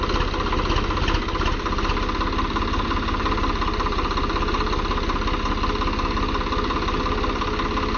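Swaraj 855 tractor's three-cylinder diesel engine running steadily, with a fast even low-pitched beat.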